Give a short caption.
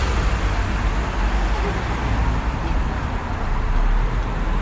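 Street traffic noise.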